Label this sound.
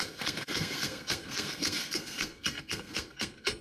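hammer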